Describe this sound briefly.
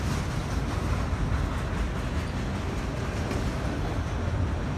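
Freight train of autorack cars rolling past close by: a steady rumble of steel wheels on the rails, with a few sharp clicks from the wheels.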